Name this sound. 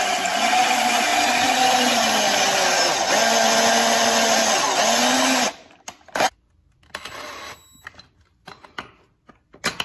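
drill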